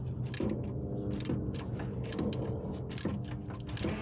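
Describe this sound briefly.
Ratchet wrench with a spark plug socket working a spark plug loose.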